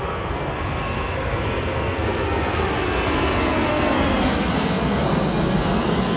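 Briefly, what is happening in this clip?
Boeing 787-8 Dreamliner jet flying past.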